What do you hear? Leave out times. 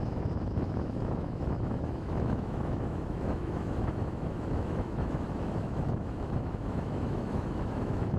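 A car driving along the road: steady road and engine noise.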